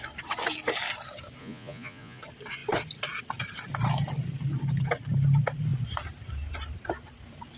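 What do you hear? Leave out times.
Sauced spaghetti being stirred and tossed in a pan with a utensil: irregular clicks and knocks of the utensil against the pan.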